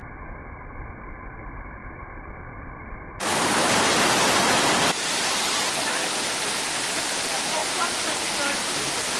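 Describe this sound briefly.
Waterfalls: a steady rush of falling water, changing abruptly in loudness and tone at several cuts between clips.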